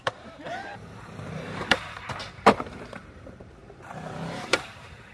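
Skateboard wheels rolling on concrete, broken by sharp clacks of the board popping and landing, several in a row.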